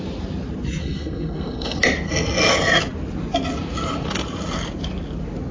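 A metal cake server cutting a slice from a chocolate-glazed bundt cake and scraping against the glass plate beneath: a sharp click about one and a half seconds in, then two spells of rasping scrapes.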